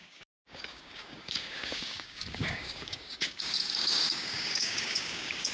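Water from a garden hose spraying onto the body panels and windows of a Land Rover Discovery, a steady hiss with scattered sharp ticks of droplets striking. The spray grows stronger about two-thirds of the way in. It is a water test for leaks before sound insulation goes in.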